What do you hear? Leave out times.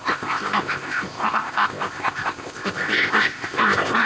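A flock of domestic ducks quacking, many short calls overlapping in a continuous chorus; the excited morning clamour of a flock being let out of its pen.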